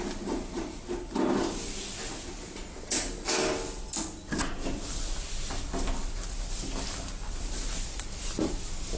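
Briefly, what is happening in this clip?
Scattered clicks and knocks from dismantling an electric convector heater: screws being backed out of its plastic bottom trim with a hand screwdriver and the plastic casing being handled. About ten sharp clicks come at uneven intervals.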